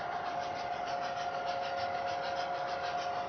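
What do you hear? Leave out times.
Model piggyback freight train, flatcars carrying trailers, rolling along the track: a steady rumble of wheels with fast fine clicking, growing louder as the cars pass close and easing off again, over a steady high whine.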